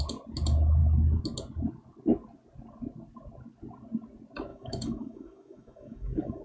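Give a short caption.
Computer mouse buttons clicking: a few scattered clicks.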